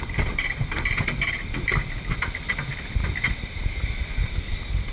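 Bobsled ride car rolling along its track, rattling with many small irregular clicks and knocks over a low rumble.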